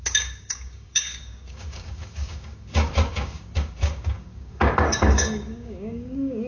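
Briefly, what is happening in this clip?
A metal spoon clinking against a small glass bowl: a string of sharp, briefly ringing taps, mixed with spoon taps and scrapes on the pan as oil is spread on a paratha.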